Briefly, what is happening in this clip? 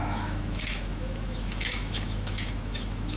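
Irregular light metallic clicks and scrapes of a screwdriver tip prying at a small part on the front of a disassembled Mazda 13B rotary engine's eccentric shaft, over a steady low hum.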